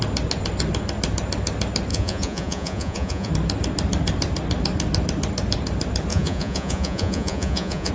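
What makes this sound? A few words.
laser welder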